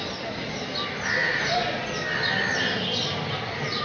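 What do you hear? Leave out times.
Birds chirping.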